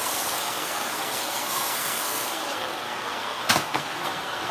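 Steady hiss with a single sharp knock about three and a half seconds in, as something is set down at the kitchen counter.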